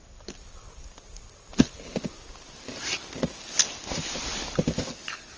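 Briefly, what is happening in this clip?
Scattered clicks, knocks and scrapes of an ice skimmer scooping slush and ice chips out of an ice-fishing hole.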